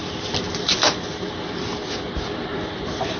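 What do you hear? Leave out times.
Foam packing sheet being peeled and unwrapped from a telescope tube, rustling in short bursts with a few sharp ticks.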